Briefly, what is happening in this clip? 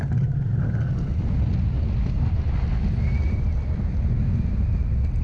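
DN iceboat's steel runners rumbling over the ice at speed, a loud steady low roar with wind on the microphone.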